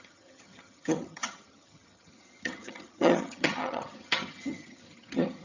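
Irregular small clicks and knocks of needle-nose pliers and a hard 3D-printed plastic part being handled as M3 lock nuts are fitted into the printer's X carriage. About half a dozen knocks, the loudest a little past halfway.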